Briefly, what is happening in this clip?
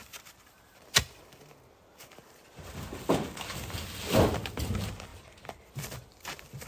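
Dry branches, twigs and pine needles crunching and crackling as they are pulled about, with knocks and scrapes from rusty metal sheets being moved aside.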